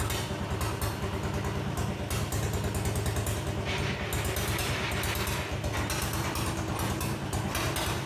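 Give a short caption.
A farm tractor's engine running.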